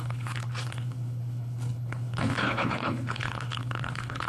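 Soft rubber RC crawler tire with its foam insert being squeezed by hand and set down, with faint crackles and creaks, then a busier run of rustling and small clicks from about two and a half seconds in as the crumpled tire slowly springs back open. The slow recovery is a sign of its very soft, pliable compound.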